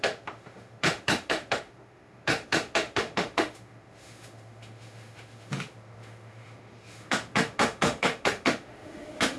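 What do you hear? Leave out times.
Wooden mallet tapping a carving gouge into a wooden panel.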